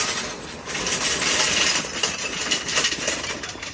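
Royal Oak natural hardwood lump charcoal pouring from its paper bag into a metal chimney starter: a dense clattering rattle of lumps hitting the metal and each other, thinning out near the end.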